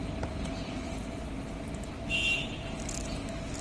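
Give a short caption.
A fork stirring and lifting instant noodles in a bowl of water over a steady low hum.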